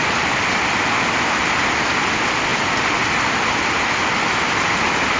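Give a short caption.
Heavy rain falling steadily, an even hiss that does not let up or change.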